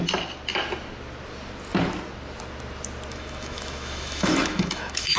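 Scattered metal clicks and taps from hand tools working on a split aluminium manual-transmission case, with one sharp knock about two seconds in and a cluster of clicks near the end, over a steady low hum. A man's pained yelp begins at the very end.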